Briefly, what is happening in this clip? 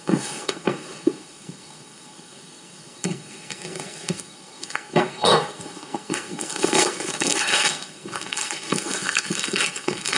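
Plastic shrink-wrap on a small cardboard box being slit, torn and peeled off, crinkling and crackling, with scattered sharp clicks and taps.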